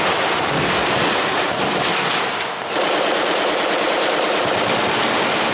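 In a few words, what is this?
machine gun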